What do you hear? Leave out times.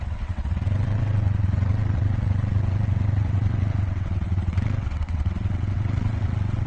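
ATV engines running: a close one rumbling steadily at idle.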